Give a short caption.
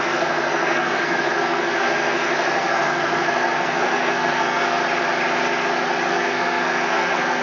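Steady hum of a magnetic particle inspection machine running, with several steady tones and a couple of faint clicks.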